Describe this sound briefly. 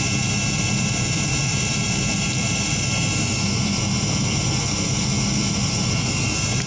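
Small DC-motor liquid-circulation pump running steadily, a continuous mechanical drone with a high whine. Now and then, faint high tones glide up and down over it.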